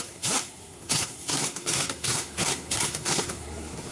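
Pneumatic impact wrench fired in about ten short bursts, hammering on an engine mount bolt to run it out.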